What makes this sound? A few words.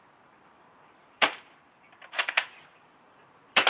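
BB gun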